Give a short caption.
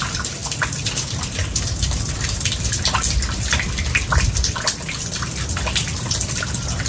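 Ice melting off the eaves and trees in a thaw, dripping steadily: many irregular drips and splats landing close by, over a steady low rumble. Faint rising and falling whistles come and go a few times.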